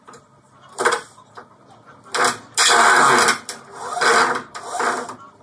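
Cordless drill-driver run in five short bursts on screws in timber, the longest and loudest about halfway through.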